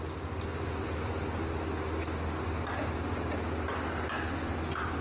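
Water poured into a steel kadhai of frying vegetables, then a steel ladle stirring them, with a few sharp clinks of the ladle against the pan in the second half over a steady background hiss.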